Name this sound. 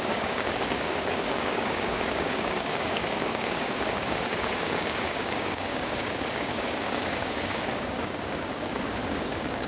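rain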